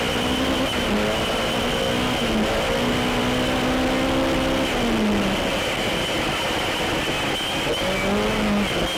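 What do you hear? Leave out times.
Dirt-track race car engine heard from inside the car, repeatedly revving up and easing off through the corners and gear changes over a loud, steady rushing noise. A steady high whine runs underneath.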